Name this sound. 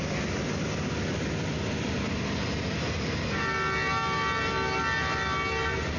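train horn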